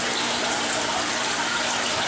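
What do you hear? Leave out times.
Aquarium filter running: a steady rush of circulating water with a low, even pump hum underneath.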